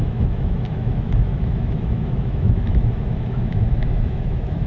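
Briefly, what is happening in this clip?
Steady low rumble of a car driving, road and engine noise heard from inside the cabin.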